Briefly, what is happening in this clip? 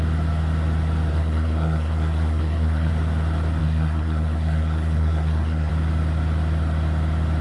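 Van's RV-7A light aircraft's piston engine and propeller droning steadily, heard inside the cockpit.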